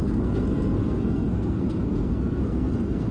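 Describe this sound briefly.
Boeing 737-700's CFM56-7B jet engines running loud in reverse thrust during the landing rollout, heard from inside the cabin.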